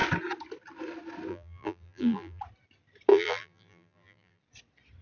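Plastic cups and cooking pots knocked and handled, with light splashes of liquid. The knocks come irregularly and die away a little past halfway.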